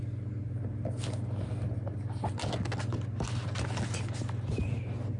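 Handling and rustling: a hand moving and knocking the recording phone and rustling sketchbook paper, a scatter of clicks and short rustles, the loudest about two and a half seconds in, over a low steady hum.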